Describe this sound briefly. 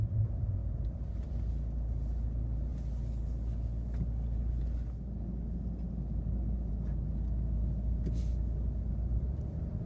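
Car engine and road rumble.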